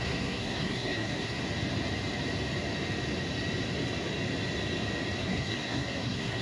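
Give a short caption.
Steady roar of a commercial gas wok burner and kitchen extraction, with a faint high whine, under a wok of boiling sauce.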